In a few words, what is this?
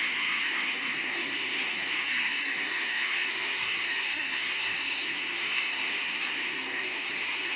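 storm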